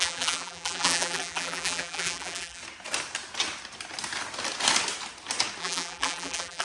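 Wrapping paper being torn and crinkled by hand as a present is unwrapped: a dense, irregular run of short rips and crackles.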